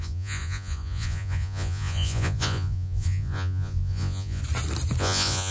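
Beeswaxed thread drawn through a sewing hole in a paper page, a rasping hiss of about a second beginning some four and a half seconds in, the wax making the thread catch and drag. Before it, faint small clicks and rustles of paper and needle being handled.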